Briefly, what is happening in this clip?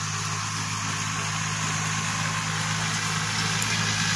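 Yanmar 1610 three-cylinder diesel tractor engine running steadily under load as it pulls a wheel hay rake, growing louder as it approaches.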